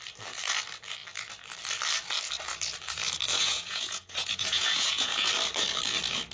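Foil wrapper of a Panini Prizm trading-card pack crinkling and being torn open by hand, with many small crackles, loudest about halfway through and again a second or two later before dying down near the end.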